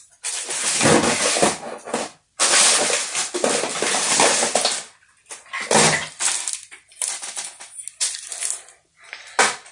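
Handling noise close to the microphone: rustling and shuffling as things are moved about, with one sharp knock about five and a half seconds in and a few small clicks after.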